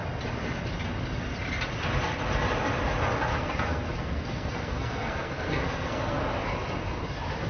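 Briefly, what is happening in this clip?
Double-stacked container wagons of a long freight train rolling past: a steady low rumble of wheels on rail, with scattered clicks and clatter.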